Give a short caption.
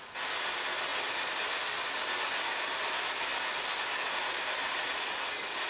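P-SB7 spirit box sweeping through radio channels.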